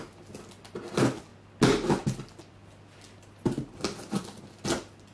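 Scissors cutting and prying at packing tape on a cardboard box: a string of sharp, irregular snips and crackles with short pauses between them.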